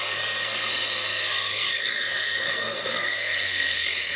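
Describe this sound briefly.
Benchtop belt-and-disc sander running, grinding a steel angle iron pressed against it: a steady motor hum under a harsh grinding hiss.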